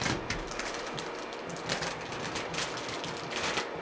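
Grey plastic anti-static bag crinkling and rustling as it is handled: a steady crackle with louder crinkles scattered through.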